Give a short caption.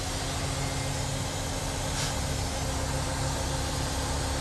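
Diesel engines of heavy equipment running steadily during loading.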